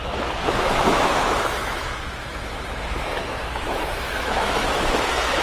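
Small waves of gentle surf breaking and washing up onto a sandy beach, swelling about half a second in and again near the end.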